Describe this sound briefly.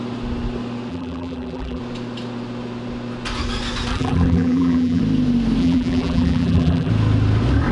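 A steady hum.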